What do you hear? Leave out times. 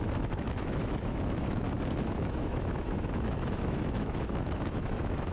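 Steady wind buffeting the microphone of a rider on a Can-Am Ryker 900 three-wheeler at road speed, with the machine's engine and road noise running beneath.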